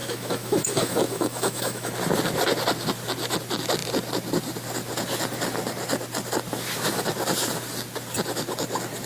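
Fingers scratching and tapping on a fabric comforter: faint, irregular scratching, with one sharper tick about half a second in.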